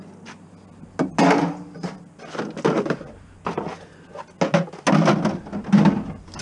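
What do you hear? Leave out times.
Scrap being pulled by hand from a van's cargo area and set down: an irregular run of knocks and clatters of metal and hollow plastic, with stretches of rustling.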